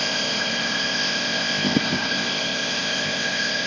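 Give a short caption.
Corded electric drill running steadily as it bores down into road asphalt, a constant motor whine that holds the same pitch throughout.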